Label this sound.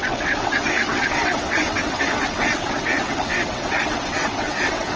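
duck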